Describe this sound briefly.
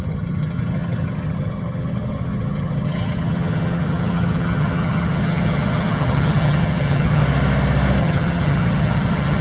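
Ford 960 tractor's four-cylinder engine running steadily at a low, even speed.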